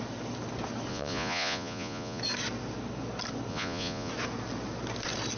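Wooden screened bee packages being handled on a concrete floor: a string of short knocks and scrapes, the loudest about one and a half seconds in and again near five seconds, over the steady low hum of the bees inside.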